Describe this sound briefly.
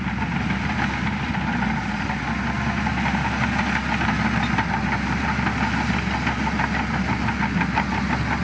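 Shantui crawler bulldozer's diesel engine running steadily under load as the dozer pushes a heap of soil with its blade, with a fast clatter running through the engine note.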